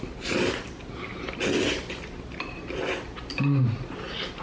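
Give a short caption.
Kalguksu noodles slurped from a bowl of noodle soup, about four loud, hissing slurps in quick succession.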